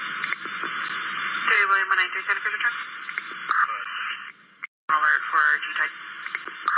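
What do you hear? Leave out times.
Police dispatch radio traffic: a hissy, narrow-band radio channel with stretches of garbled, unintelligible speech.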